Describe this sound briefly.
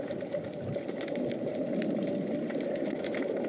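Underwater sound picked up by an action camera in its housing: a steady muffled hum under a constant crackle of small clicks, with a few louder clicks.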